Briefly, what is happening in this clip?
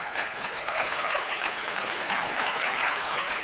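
Crowd applauding: dense, steady clapping at an even level.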